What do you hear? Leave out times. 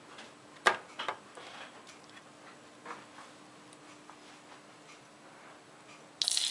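A metal fork clicking against a ceramic bowl as eggs are beaten, scattered taps over a faint steady hum.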